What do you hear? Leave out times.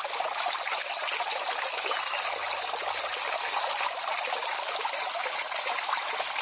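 Running water trickling steadily.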